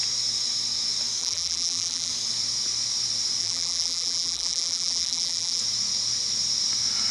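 Lawn sprinklers spraying water: a steady, loud, high hiss, with a faint low hum underneath.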